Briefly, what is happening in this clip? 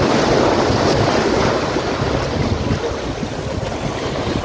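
Sea surf washing and breaking over shoreline rocks, with wind buffeting the microphone.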